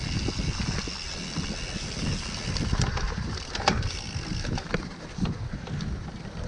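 Cyclocross bike riding over a sandy, rutted dirt trail: wind buffets the microphone, with a low rumble of tyres and scattered clicks and rattles from the bike over the bumps.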